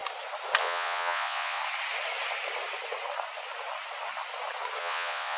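Steady outdoor background hiss, with two light clicks near the start from shellfish shells being handled at the table.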